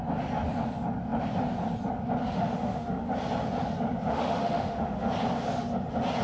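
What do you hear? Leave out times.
A 2-8-0 steam locomotive working a train away.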